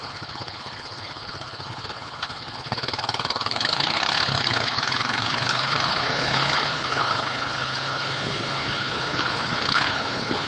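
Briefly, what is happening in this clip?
ATV engine running on a dirt trail ride.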